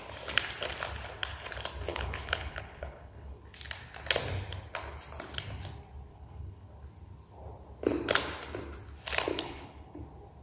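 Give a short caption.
Plastic snack wrapper crinkling and tearing as it is picked open by hand, in three spells of crackling.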